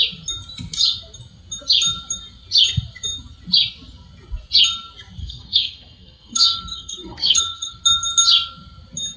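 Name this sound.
bird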